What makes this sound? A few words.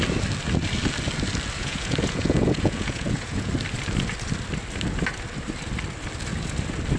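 wind noise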